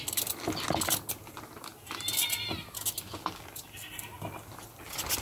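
Kitchen knife slicing a carrot into rounds held in the hand, giving a string of short clicks as the blade cuts through and slices drop into a plastic bowl. A high animal cry sounds in the background about midway and again at the end.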